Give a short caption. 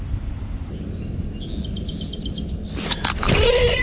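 Wind rumbling on the microphone, with birds chirping.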